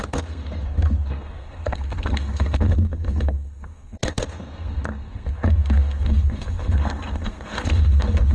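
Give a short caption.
AR-15 rifle firing right at the rifle-mounted camera.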